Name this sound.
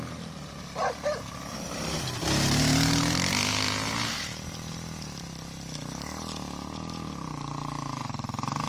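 dirt bike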